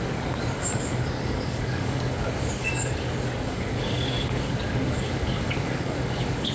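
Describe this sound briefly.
Birds chirping and calling in short, scattered notes over a steady outdoor hiss.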